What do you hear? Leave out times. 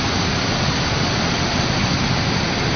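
Indoor artificial waterfall running steadily over rocks into a pool, a constant rushing of water.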